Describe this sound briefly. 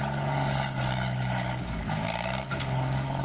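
John Deere 5036D tractor's diesel engine running at a steady idle.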